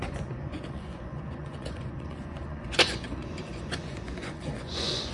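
Cardstock being handled: a sharp click about two and a half seconds in, a fainter tap a second later, and soft rustling of paper sliding near the end.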